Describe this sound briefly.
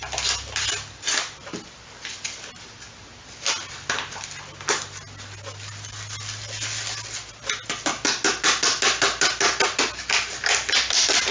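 A utensil clicking and scraping against a bowl while fajita seasoning mix is stirred into oil and water.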